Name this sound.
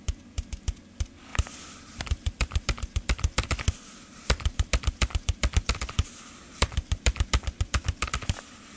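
tapping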